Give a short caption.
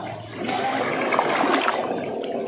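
Shallow seawater lapping and trickling over pebbles and coral rubble.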